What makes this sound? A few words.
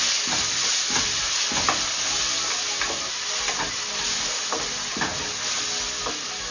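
frying food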